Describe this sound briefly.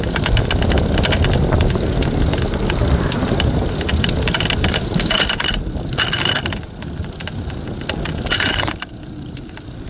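Oslo Bysykkel city bike being ridden: a steady low rumble of riding with many small clicks and rattles from the bike.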